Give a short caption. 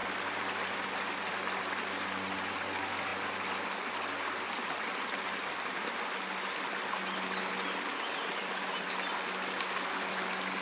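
Shallow brook babbling steadily as water runs and splashes over stones.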